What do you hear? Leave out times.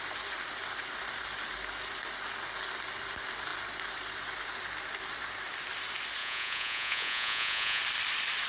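Bone-in beef steak sizzling in a hot stainless steel frying pan.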